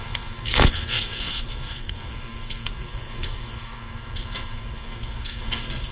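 Hand tools working on bolts in a car's engine bay during an alternator change: one sharp metallic knock about a second in, then scattered light clicks and ticks.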